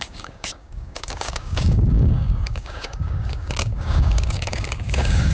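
Scrapes and crunches of a steel garden fork being worked out of loose, stony soil, a few sharp clicks in the first second. From about two seconds in, an uneven low rumble follows.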